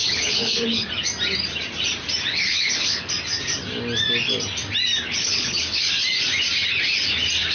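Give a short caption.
Many caged small birds, budgerigars among them, chirping and chattering over one another in a dense, unbroken chorus.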